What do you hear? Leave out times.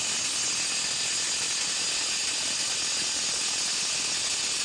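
Chicago Electric 18V cordless impact wrench hammering on a factory-torqued wheel hub assembly bolt that does not break loose. It runs in long bursts broken by five short pauses in the trigger.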